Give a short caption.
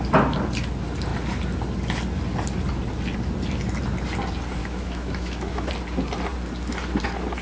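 A litter of Australian Shepherd puppies eating puppy mush from a shallow pan: a busy run of wet lapping, licking and chewing clicks.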